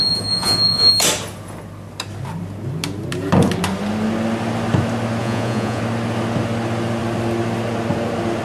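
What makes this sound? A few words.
refrigeration unit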